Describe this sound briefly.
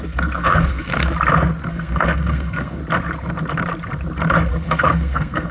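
Choppy sea water slapping and splashing irregularly against a kayak hull, with wind rumbling on the microphone that comes and goes.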